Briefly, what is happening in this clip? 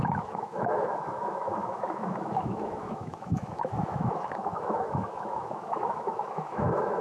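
Muffled underwater sound picked up by a phone in a sealed waterproof case: water sloshing and gurgling against the case, with scattered sharp knocks.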